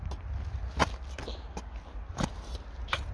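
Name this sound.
digging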